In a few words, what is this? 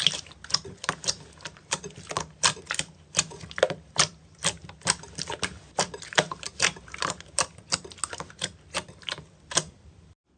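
slime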